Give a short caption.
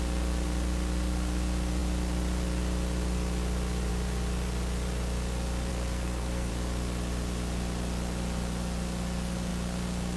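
Steady hiss with a low electrical mains hum, the noise of an open audio feed with nothing else on it.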